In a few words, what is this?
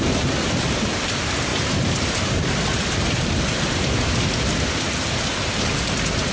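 thunderstorm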